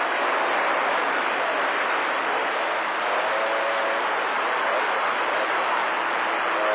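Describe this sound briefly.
CB radio receiving channel 28 skip.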